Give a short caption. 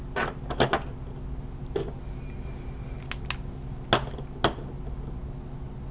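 Scattered small plastic and metal clicks and taps, about a dozen spread out, as fountain pens are uncapped and laid back down on a desk, over a steady low hum.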